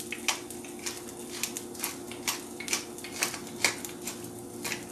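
Hand pepper mill being twisted to grind peppercorns: a run of quiet, crunchy clicks, about four a second, over a faint steady hum.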